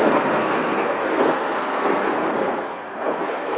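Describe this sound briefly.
Wind rushing and buffeting over the microphone of a camera on board a model glider.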